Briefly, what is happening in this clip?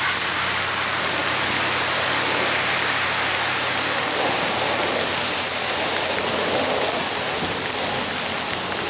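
Steady rain falling on dead leaves and the ground, an even patter throughout.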